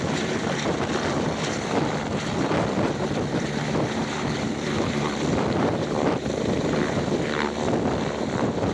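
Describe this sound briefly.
UH-72 Lakota helicopter hovering low, its main rotor and twin turboshaft engines running steadily.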